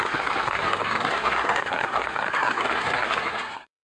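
A crowd applauding, a dense patter of many hands clapping that cuts off abruptly near the end.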